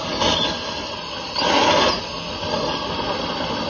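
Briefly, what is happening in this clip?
Gas torch flame hissing steadily as it heats a cast-iron cylinder head around a broken exhaust manifold bolt.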